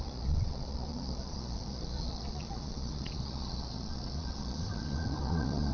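Steady high-pitched chorus of insects, over a faint low rumble from a climbing jet airliner that grows slowly louder toward the end. There are a couple of soft low bumps in the first second.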